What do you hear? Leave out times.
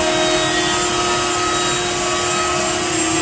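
Router in a router table running steadily with a high whine at one constant pitch while a roundover bit rounds over the edge of a wooden fence piece, over a steady rushing hiss of dust extraction.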